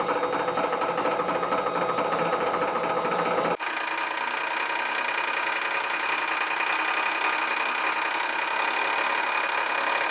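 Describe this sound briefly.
Hydraulic press running with a steady motor whine while the ram slowly crushes a brass piece. The pitch and tone of the whine change abruptly a few times.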